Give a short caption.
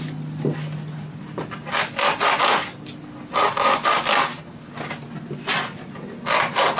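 A knife sawing V-shaped notches out of a foam pool noodle.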